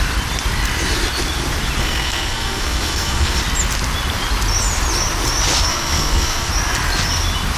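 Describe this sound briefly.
Outdoor ambience.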